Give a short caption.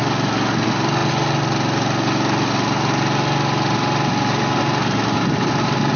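Kohler 25 hp gas engine running steadily as it drives a small feed mixer tumbling hay, with irregular sharp knocks and ticks from the mixer over the engine.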